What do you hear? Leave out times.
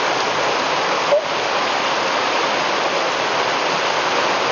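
A small rocky stream rushing over stones: a steady wash of running water.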